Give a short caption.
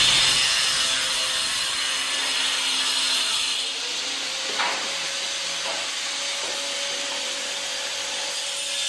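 Hand-held angle grinder cutting a ceramic floor tile: a steady motor whine under the gritty hiss of the disc through the tile, with a couple of light knocks in the later part.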